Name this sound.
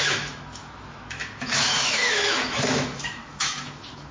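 cordless drill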